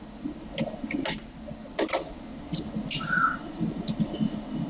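A handful of sharp, irregularly spaced clicks from a computer mouse and keyboard as an AutoCAD drawing is edited.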